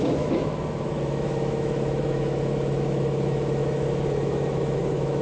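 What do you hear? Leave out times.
Former Hankyu electric train running and slowing into a station, heard from inside the car: a rumbling ride with a steady low hum and a few falling whines.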